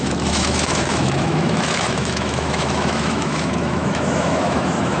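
Steady car-cabin running noise, with the crinkle and rustle of a foil helium balloon being handled close by and a few sharper crackles about one and two seconds in.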